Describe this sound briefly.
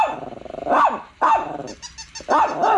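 A Shih Tzu barking again and again in short, sharp barks, with growling between them, as it play-fights with stuffed toys.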